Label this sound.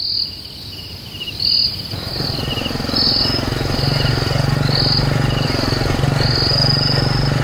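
motorcycle engine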